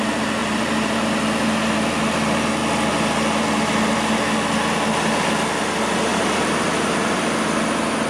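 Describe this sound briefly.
A vintage military cargo truck's engine running as the truck drives up the lane and passes close by.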